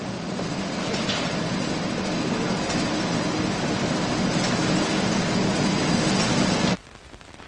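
Steady din of factory machinery in a coffee roastery, a continuous noisy hum that cuts off abruptly about six and a half seconds in. A single sharp click follows near the end.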